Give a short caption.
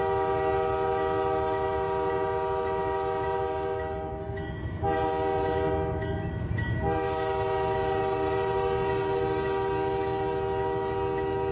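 Diesel locomotive's air horn sounding the grade-crossing signal: two long blasts, a short one and a final long one held on, while a crossing is approached. Under it the locomotive and train rumble steadily on the rails.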